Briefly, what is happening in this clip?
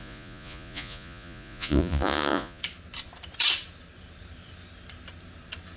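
Small metal parts and hand tools clicking and clinking as the intake pipe is bolted onto a Tecumseh carburetor with a socket wrench.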